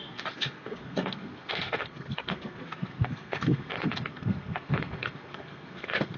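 Irregular clicks, knocks and rattles of an orbit ceiling fan's plastic housing and motor assembly being handled and pulled apart, with one sharper knock about five and a half seconds in.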